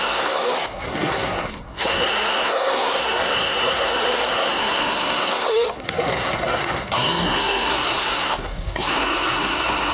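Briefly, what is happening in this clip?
Cordless drill driving a 3D-printed lobe water pump, its motor whining steadily at speed. It stops briefly several times and restarts, the pitch rising each time it spins back up.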